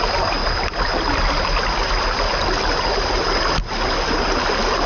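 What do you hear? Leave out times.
Fast-flowing stream water rushing and gurgling steadily; the stream is running high.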